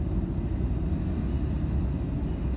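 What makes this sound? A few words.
heavy machinery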